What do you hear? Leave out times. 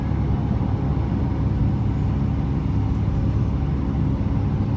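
Steady cabin drone of a Boeing 757-300 in its climb after takeoff, heard from a window seat over the wing: jet engine noise and rushing air, with a steady low hum under it.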